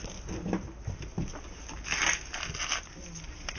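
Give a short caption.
Month-old pit bull puppies making small squeaking whimpers and scuffling about on a concrete floor.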